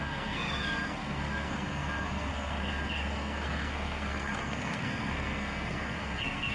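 JCB backhoe loader's diesel engine running steadily as the machine works, a low even engine noise.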